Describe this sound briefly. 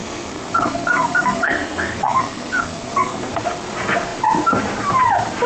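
Several 30-day-old Border collie puppies whining in short, high calls that glide up and down and overlap, with a few sharp clicks among them.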